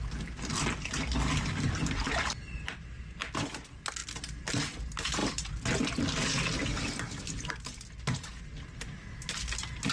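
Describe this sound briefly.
Chunks of ice clattering and cracking in icy water as an ironwood stick breaks them up and stirs them in a chest freezer, with many sharp knocks and a steady sloshing.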